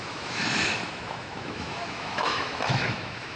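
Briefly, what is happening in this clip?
Ice hockey skate blades scraping and carving the ice in several hissing swishes, with a few sharp clacks of stick and puck.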